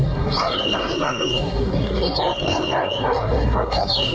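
A dog whining: three high whines, each dropping quickly in pitch and then held for about a second, coming at a steady pace, over a busy background of clatter and indistinct voices.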